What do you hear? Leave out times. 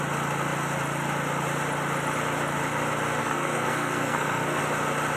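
The 6.5 hp engine of a 3-in-1 feed pellet machine running steadily under load as it extrudes a mash of ground snails, rice bran and corn into pellets.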